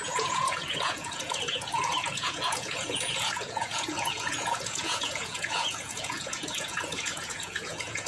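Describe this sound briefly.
Water trickling steadily.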